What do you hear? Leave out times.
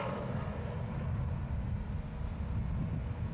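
Volvo EC210B LC excavator's diesel engine running under working load, with a faint steady whine over its rumble.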